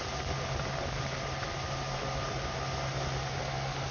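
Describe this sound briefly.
Johnson 25 hp outboard motor running steadily with the boat under way, over a rushing hiss of wind and water.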